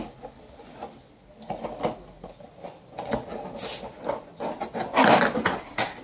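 Cardboard box seal being cut and the flap worked open with a small blade: irregular scraping, rustling and clicking of cardboard, loudest about five seconds in.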